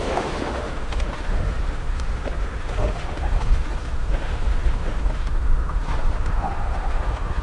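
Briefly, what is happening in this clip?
Wind buffeting the microphone in a steady low rumble, over choppy lake water lapping against a boat, with a few light knocks now and then.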